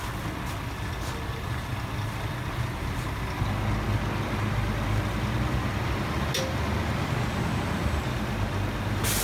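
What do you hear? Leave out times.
Heavy truck running at a steady low idle, with a few short bursts of hissing air from its air system.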